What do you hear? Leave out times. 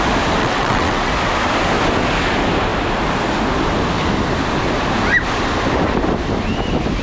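Ocean surf washing up on a sandy beach, with wind buffeting the microphone: a steady, unbroken wash of noise.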